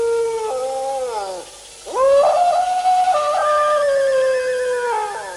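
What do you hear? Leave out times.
A cat yowling at night: two long drawn-out cries.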